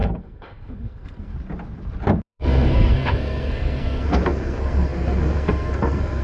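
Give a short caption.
Plastic trim panel being pushed and knocked into place on a Volvo truck cab: a quick run of sharp clicks and knocks.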